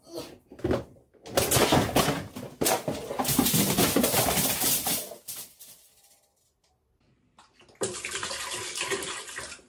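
A long clattering crash with many knocks, as a wheeled dolly carrying a plastic box runs into a metal drying rack and knocks it over. About two seconds after it dies away, a steady rushing hiss starts.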